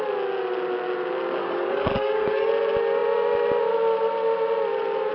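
FPV racing quadcopter's motors and propellers whining steadily, heard from its onboard camera, the pitch sagging and rising with the throttle. A few short sharp clicks come through around the middle.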